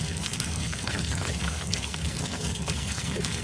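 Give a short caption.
Steady trickling, running water.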